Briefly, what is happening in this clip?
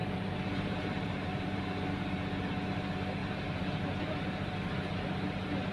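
Tata bus engine running steadily at cruising speed, a constant drone mixed with road and tyre noise as heard inside the driver's cab.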